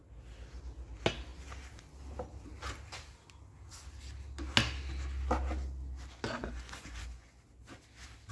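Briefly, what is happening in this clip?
Metal tools clinking, knocking and scraping while a wrench is worked on a seized, broken fitting on an air compressor.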